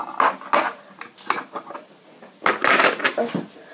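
Plastic Lego bricks and minifigure parts clicking and clattering as they are handled and pressed together on a tabletop. The sharp clicks come in a string, loudest just under a second in and about three seconds in.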